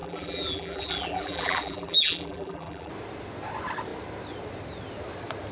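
Birds calling: two falling whistles, a short harsh buzzy call, then one loud, sharp call about two seconds in, with a few fainter whistles later.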